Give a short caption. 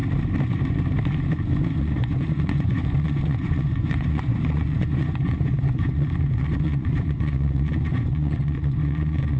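Extra 300 aerobatic plane's six-cylinder piston engine and propeller running steadily in flight, a loud, even roar heard from inside the cockpit, mixed with rushing air.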